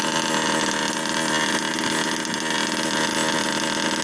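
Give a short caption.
An engine revving in the distance, its pitch rising and falling.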